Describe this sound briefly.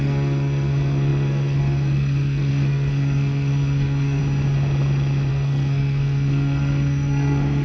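Small propeller plane in flight: first the rush of airflow with the motor running low.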